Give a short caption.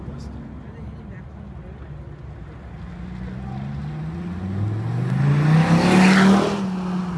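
A car's engine running hard around an autocross course, its pitch rising and falling again and again as it accelerates and lifts through the cone sections.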